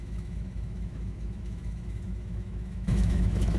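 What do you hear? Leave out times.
A boat engine running with a steady low hum, under water pouring from a hose into a tub.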